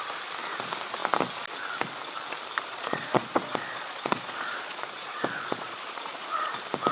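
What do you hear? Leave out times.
Rain falling, with many irregular drops striking close by over a steady hiss. Short chirping animal calls sound on and off in the background.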